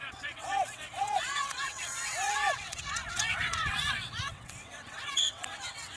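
Young players' voices shouting and calling across an outdoor soccer field, several overlapping in the middle, with a brief high-pitched chirp near the end.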